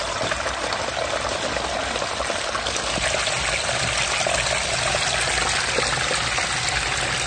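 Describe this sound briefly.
Rainwater running and trickling steadily through grass and shallow puddles in a flooded field.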